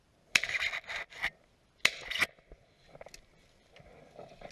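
Dry leaves and brush scraping and crunching in several short, loud bursts as someone pushes through woodland, then only faint rustling from about two and a half seconds in.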